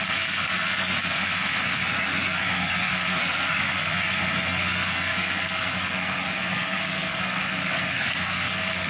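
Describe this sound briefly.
Corn combine harvester's diesel engine running steadily with its machinery whirring, slowly getting quieter as the harvester moves away.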